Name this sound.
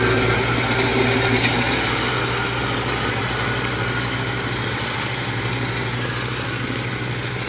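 crawler carrier engine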